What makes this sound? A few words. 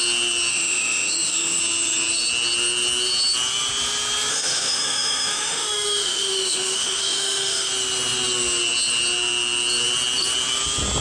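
rotary tool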